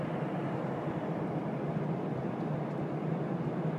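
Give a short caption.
Steady in-flight cabin noise of a Boeing 737-500: the rush of airflow and the hum of its CFM56-3 turbofan engines as heard inside the cabin.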